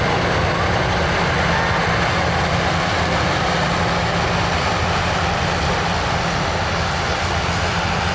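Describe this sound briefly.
Jet engines of an Airbus A320 running loud and steady during its landing rollout, slowly fading as the airliner slows and moves away.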